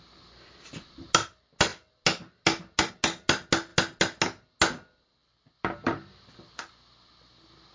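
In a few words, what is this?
hammer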